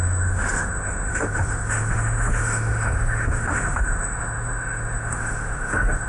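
A few light clicks and taps of small plastic toy parts being handled on a table, over a steady low hum and a faint high whine. The sharpest click comes near the end.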